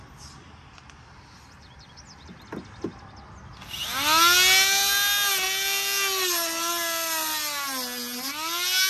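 Handheld rotary tool with a cutoff wheel switched on about three and a half seconds in, spinning up fast to a high whine and running on, cutting plastic tabs on a vehicle's front bumper area. Its pitch sags briefly near the end as the wheel bites into the plastic, then recovers. Two light clicks come a second or so before it starts.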